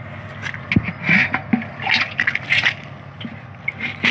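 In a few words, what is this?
plastic bag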